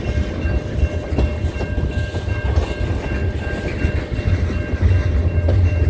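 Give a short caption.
Freight train of tank cars rolling past, steel wheels clacking over the rail joints over a continuous low rumble. A thin steady high tone rings throughout.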